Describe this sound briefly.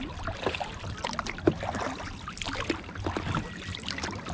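Kayak paddling: water splashing and dripping off the paddle blades in irregular small splashes.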